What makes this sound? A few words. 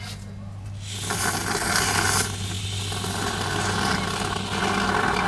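spray foam can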